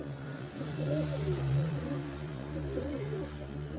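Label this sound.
pigeon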